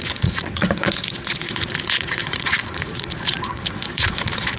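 Small shiny plastic blind-bag wrapper being crinkled and torn open by hand: a rapid, irregular run of crackles and rips.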